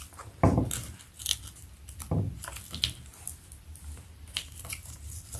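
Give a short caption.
Hands handling small craft decorations: light rustling, snipping and taps.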